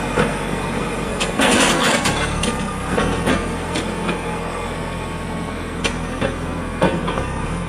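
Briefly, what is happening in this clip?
A JCB 3CX Super backhoe loader's four-cylinder diesel engine running as the machine is driven and worked, its engine speed rising and falling.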